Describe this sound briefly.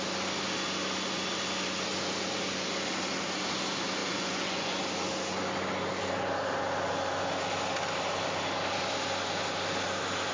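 Komatsu PC200-8MO excavator's diesel engine running steadily during a crankcase blow-by pressure test.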